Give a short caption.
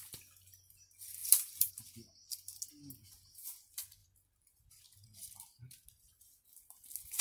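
Dry leaf litter crunching and rustling underfoot in scattered short bursts.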